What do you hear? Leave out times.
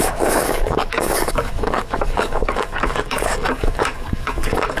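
Close-miked chewing and crunching of raw red chili peppers, a dense run of crisp, wet crackles that goes on without pause.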